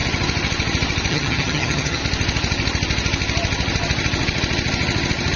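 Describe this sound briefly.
Band sawmill running with a steady mechanical drone, its level even throughout.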